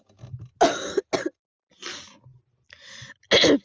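A person coughing, a series of short harsh coughs with the loudest about a second in and again near the end.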